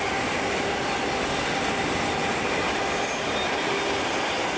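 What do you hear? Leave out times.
Freight wagons rolling past close by on electrified double track: first a long train of tank wagons with steady wheel and rail noise.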